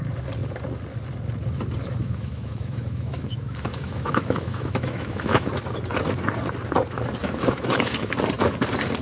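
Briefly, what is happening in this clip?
An enduro dirt bike rolling slowly down a steep rocky slope, its tyres crunching and knocking over loose stones with clunks from the chassis, over the steady low hum of a motorcycle engine idling.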